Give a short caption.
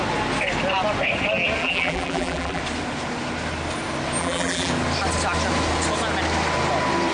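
Road traffic.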